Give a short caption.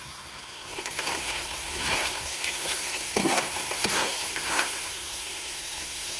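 Clams and scallops sizzling in hot olive oil in a large steel disc pan, with loud hissing bursts of steam as white wine is poured in.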